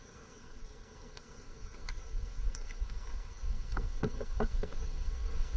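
A few sharp clicks and knocks from a metal flaring tool and copper tube being handled and set down on a wooden board, the loudest three coming in quick succession about four seconds in. Under them runs a steady high-pitched tone, and a low rumble builds from about two seconds in.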